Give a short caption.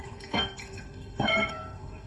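Milk being poured from a plastic bottle into a glass mixing bowl.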